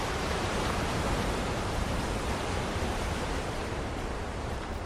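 Ocean surf breaking and washing over a rocky shore: a steady hiss of water that swells about half a second in and slowly eases.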